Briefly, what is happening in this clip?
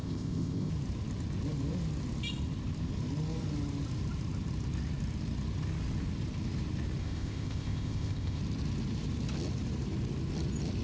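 Motorcycle engine running under way, most likely a Yamaha XT1200Z Super Ténéré's parallel-twin.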